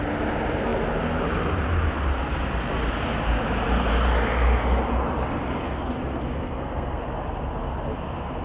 Советский район, Нижний Новгород, Нижегородская область, Россия - street sound